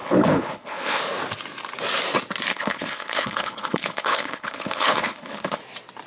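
Trading-card pack's foil wrapper being torn open and crinkled by hand, a dense crackling that runs for several seconds and dies down near the end. A short thump comes under half a second in, as a stack of cards is handled.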